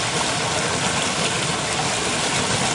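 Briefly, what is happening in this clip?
A small waterfall pouring over a ledge into a foamy pool, a steady low rush of water.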